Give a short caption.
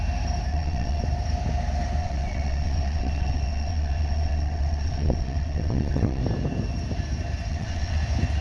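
Loaded coal train rolling past: a steady heavy rumble of the cars on the rails.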